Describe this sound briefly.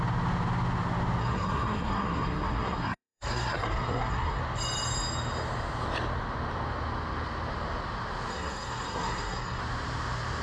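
A steady low hum of shop noise runs through several cut-together clips.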